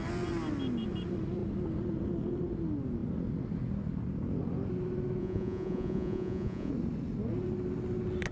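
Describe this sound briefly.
Many motorcycle engines idling and revving together in a packed group of riders.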